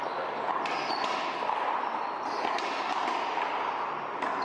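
Racquetball rally: several sharp smacks of the ball off racquets and the wall, with short high sneaker squeaks on the court floor, over a steady hall background noise.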